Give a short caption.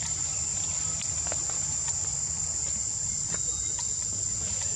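Insects droning in forest: one steady, unbroken high-pitched whine over a low rumble of background noise.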